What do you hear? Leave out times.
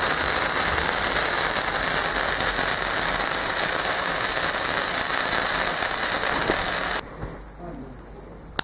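A handheld sparkler catching light under a laser: a few small crackling pops.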